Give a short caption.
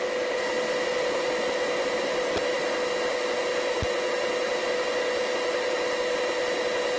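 Helicopter in forward flight, heard from inside the cabin: a steady whine held at one pitch over an even hiss, with no rise or fall.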